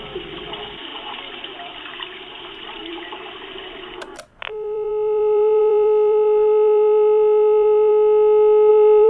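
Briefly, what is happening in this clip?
Telephone receiver held to the ear: line hiss, a click.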